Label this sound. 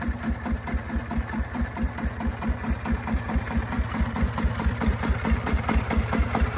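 tractor engine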